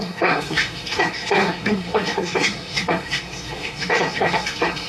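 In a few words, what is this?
clicks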